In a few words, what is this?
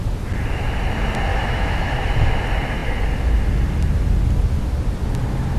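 rumble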